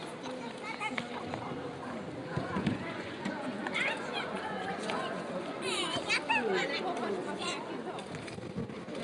Ale Róż, Kraków, Poland - (177 BI) Aleja Róż on Sunday
Binaural recording of a Sunday atmosphere of Aleja Róż promenade with a distant event heard in the background.
Recorded with Soundman OKM on Sony PCM D100.
województwo małopolskie, Polska, 2 July